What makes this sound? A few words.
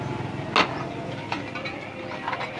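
knife handle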